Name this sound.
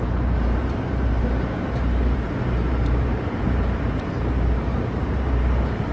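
golf shot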